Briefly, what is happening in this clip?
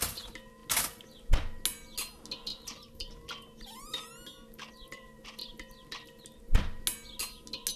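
Composed soundscape.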